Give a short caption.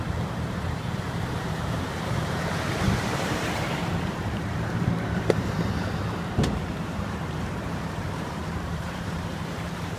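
Flash-flood torrent of muddy water and debris rushing down a concrete drainage channel: a steady rushing noise, mixed with cars passing on the road alongside.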